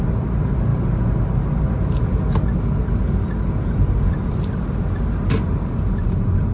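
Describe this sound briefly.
Cabin noise of a car driving on a city street.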